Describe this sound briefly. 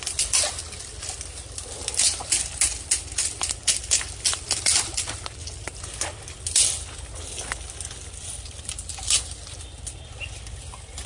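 Dry branches and twigs snapping and crackling as they are pulled and broken out of a pile of brush, a run of sharp irregular cracks.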